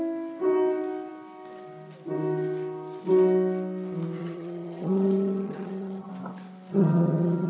Nida, Lithuania - Lutheran Church Interior
Recordist: Anita Černá
Description: Interior of the brick Lutheran Church. Piano playing and people inside the church. Recorded with ZOOM H2N Handy Recorder.